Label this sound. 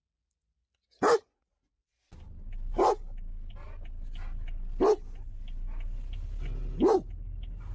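dog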